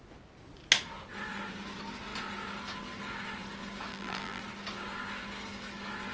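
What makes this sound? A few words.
disco light motor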